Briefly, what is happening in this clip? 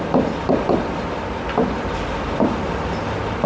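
Stylus tapping and knocking against the glass of an interactive touchscreen board while handwriting, about nine irregular sharp taps.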